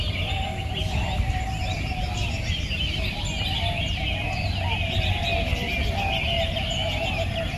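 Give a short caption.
A chorus of many caged songbirds singing and chirping at once, with overlapping warbles and quick chirps throughout, over a steady low rumble.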